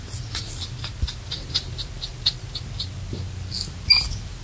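Capuchin monkey giving a run of faint, high squeaks, about four a second, then one louder, sharp high chirp near the end.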